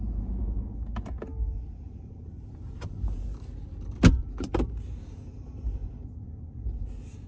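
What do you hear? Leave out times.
Hard plastic clicks and knocks from a 2023 RAM 1500's center console lid and storage tray latches as they are opened and handled.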